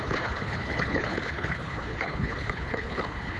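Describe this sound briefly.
Driving noise heard from inside a vehicle's cab in slow city traffic.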